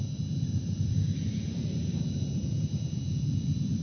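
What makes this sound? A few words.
ambient drone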